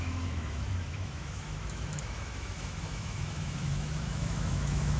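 A motor vehicle engine running close by, a low steady hum whose pitch shifts about halfway through, over street traffic noise.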